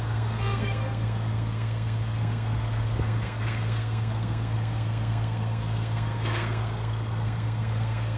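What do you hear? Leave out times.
Steady low drone of a ship's engine.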